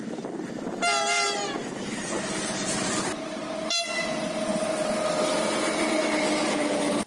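Train horns over the running noise of a passing train: a short chord-like blast about half a second in, then one long held horn note that falls slightly in pitch midway. It cuts off abruptly shortly before the end, and a new multi-tone horn starts right after.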